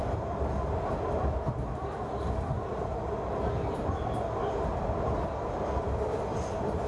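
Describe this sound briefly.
Ride noise inside a Budd-built Metrorail rapid transit car under way: a steady rumble and hiss of wheels on rail, with occasional short clicks.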